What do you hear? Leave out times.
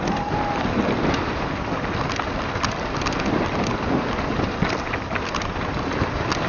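Mountain bike riding fast down a rough dirt trail: wind buffeting the microphone, with the tyres and bike rattling over the ground.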